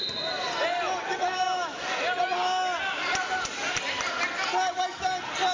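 Coaches and spectators yelling in a gymnasium during a wrestling bout, overlapping drawn-out shouts with no clear words. A handful of sharp smacks come about halfway through.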